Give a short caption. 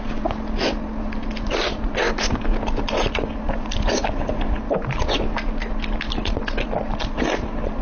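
Close-miked eating: irregular bites, crunches and wet chewing clicks as glazed meat is bitten and chewed, over a faint steady low hum.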